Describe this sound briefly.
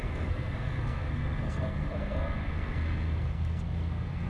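BMW 530d's straight-six turbodiesel engine pulling hard, heard from inside the cabin over road and tyre noise; the engine note rises and falls repeatedly with throttle and gear changes.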